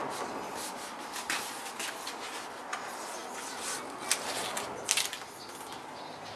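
Hands rubbing and pressing a plastic overfender onto the car body to seat its double-sided tape, with scattered light taps and clicks over a steady background noise.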